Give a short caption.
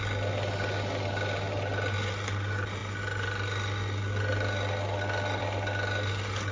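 Drill press running with a small cutter bit milling slots into end-grain wood and epoxy resin for a clock face's hour divisions.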